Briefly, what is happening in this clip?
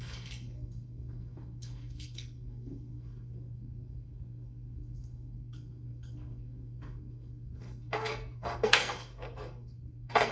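Plastic Lego pieces being handled and pressed together: scattered small clicks.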